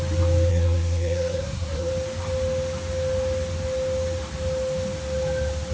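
111 Hz tuning fork humming a low, steady tone that slowly fades, with a fainter higher tone running alongside it.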